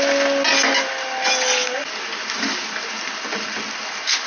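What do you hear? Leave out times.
Food frying in oil in a steel wok over a wood fire, with a steel spoon stirring and clinking against the pan and a small steel bowl.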